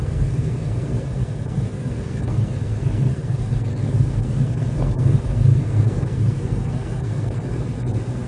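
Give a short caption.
Car driving, heard from inside the cabin: a steady engine and road rumble. A few short knocks sound through it.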